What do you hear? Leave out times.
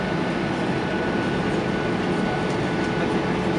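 Steady cabin noise of a Boeing 737-800 in cruise flight, heard from a window seat over the wing: the rush of air past the fuselage and the drone of its CFM56 engines.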